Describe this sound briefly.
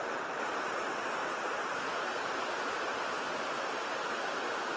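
Waterfall and river rapids, water rushing steadily over rocks.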